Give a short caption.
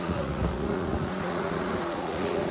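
Can-Am Maverick X3 XRS side-by-side's turbocharged three-cylinder engine revving hard, its pitch rising and falling in waves and sagging a few times as the machine spins donuts on wet pavement. Over it is a hiss of tyres spinning through water.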